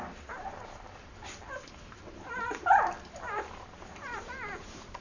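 Eleven-day-old chocolate Labrador puppies squeaking and whimpering while nursing: a few short, wavering squeals, the loudest about three seconds in.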